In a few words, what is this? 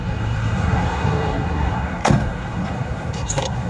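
car door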